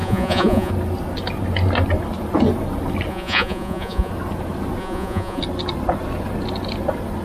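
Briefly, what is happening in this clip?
Scissors snipping the venomous spines and fins off a lionfish: irregular sharp snips, a dozen or so, over a steady low rumble of water and wind.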